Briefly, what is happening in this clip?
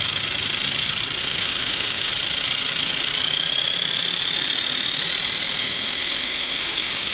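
Brushless outrunner motor driving a homemade RC helicopter main rotor gearbox on test.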